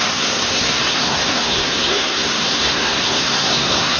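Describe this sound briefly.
Pressure washer running, its water jet spraying and rinsing foam off plastic toolboxes.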